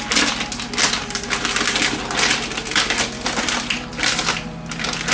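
Plastic one-gallon zip-top bag crinkling and rustling as it is handled in gloved hands and a beef roast is slid into it: a dense run of irregular crackles.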